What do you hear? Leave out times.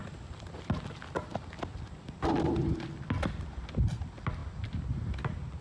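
A basketball being dribbled on asphalt.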